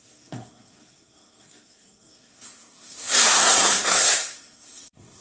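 Plastic packing wrap being ripped off a box: a loud rushing tear lasting about a second, starting a little past the middle. A small click comes about half a second in.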